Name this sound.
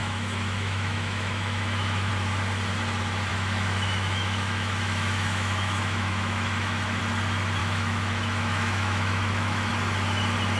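bulldozer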